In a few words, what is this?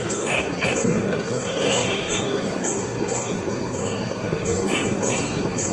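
animal call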